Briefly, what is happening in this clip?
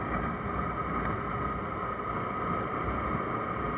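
Motorcycle engine running steadily at cruising speed, heard with wind and road noise on a camera mounted on the bike.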